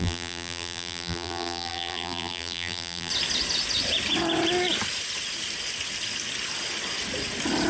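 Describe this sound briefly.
Weak newborn kitten mewing while it is fed milk from a syringe.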